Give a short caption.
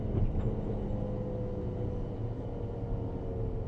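A MAN NL313F CNG city bus heard from inside the cabin, with its E2876 natural-gas engine and ZF Ecolife automatic gearbox running.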